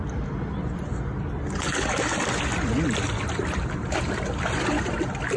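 Paddlefish splashing in shallow water as it is held at the surface by hand: a sudden loud splash about two seconds in, then choppy sloshing and splatter.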